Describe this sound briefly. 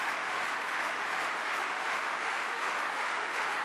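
Large concert audience applauding steadily, a dense wash of many hands clapping.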